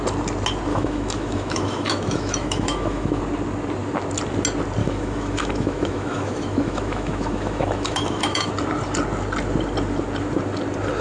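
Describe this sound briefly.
Close-miked chewing and biting of beef meatballs, with a metal fork and spoon clinking and scraping now and then against the bowl. A faint steady hum runs underneath.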